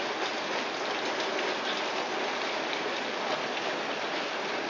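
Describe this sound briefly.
Steady rain falling, heard through an open window: a dense, even hiss of many drops.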